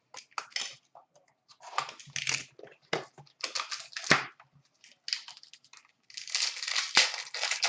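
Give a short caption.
A hockey card hobby box and its wrapping being torn open and handled: bursts of crinkling and tearing of plastic and cardboard, with short pauses between them.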